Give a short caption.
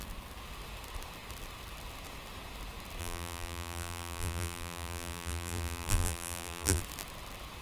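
Clicks of a computer mouse and keyboard over a steady background hiss.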